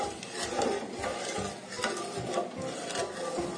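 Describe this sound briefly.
Wooden spatula stirring and scraping through coconut milk with pandan leaves in a pan on the stove, with a few sharp knocks of the spatula against the pan. The milk is kept stirring as it cooks so that it does not split.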